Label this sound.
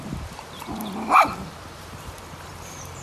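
dog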